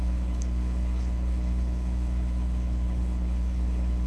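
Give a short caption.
Steady electrical mains hum, a low buzz with its overtones, and a few faint clicks.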